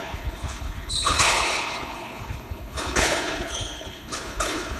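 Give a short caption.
Squash doubles rally heard through a TV speaker. Shoes give short squeaks on the wooden court floor, and the ball knocks sharply at irregular moments, echoing in the court.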